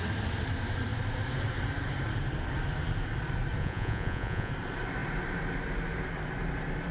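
Antonov An-225 Mriya's six Progress D-18T turbofan engines at takeoff power as the aircraft climbs away: a steady jet rumble with a whine that slowly falls in pitch, the top end growing duller as it recedes.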